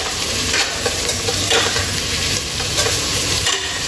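Onions, green chillies, mint and coriander sizzling in hot oil and ghee while being stirred, with irregular scrapes and clinks of the stirring utensil against the pan, the sharpest near the end.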